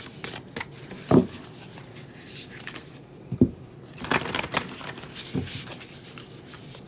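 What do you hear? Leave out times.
A deck of tarot cards shuffled by hand, hand over hand, with quick irregular rustles and slaps of the cards.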